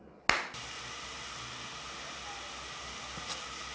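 Water boiling in a pan on a gas stove: a steady bubbling hiss over the burner's low rumble, starting abruptly after a click about half a second in.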